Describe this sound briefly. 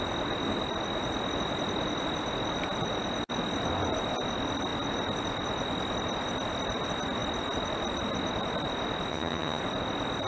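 Night insects, crickets, chirping.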